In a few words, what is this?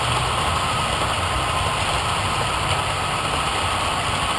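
model train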